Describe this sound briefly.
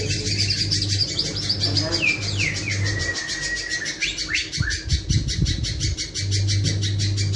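Caged little spiderhunter calling on and on.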